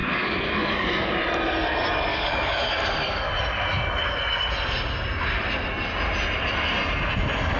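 Hawker 900XP business jet landing, its two Honeywell TFE731 turbofans whining at approach power through the flare and touchdown. The whine is steady with a gently falling pitch as the jet passes.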